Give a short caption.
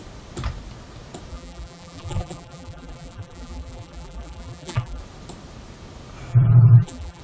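Computer mouse and keyboard clicks, sparse and irregular, as software is operated.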